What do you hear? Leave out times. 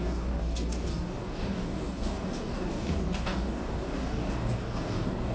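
Steady low rumble and hum of airport machinery heard from inside a jet bridge, with scattered footsteps and light knocks from passengers walking through it.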